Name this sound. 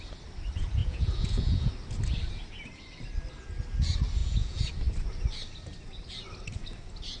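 wind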